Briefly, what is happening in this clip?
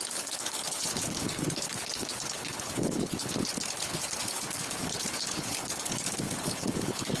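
Heavy rain falling on wet pavement: a steady hiss thick with the patter of drops.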